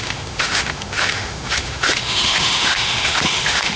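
Footsteps through freshly mowed grass: a faint, irregular string of short soft steps, a few each second.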